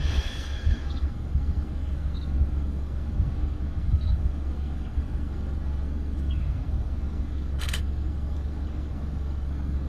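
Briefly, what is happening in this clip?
A steady low rumble.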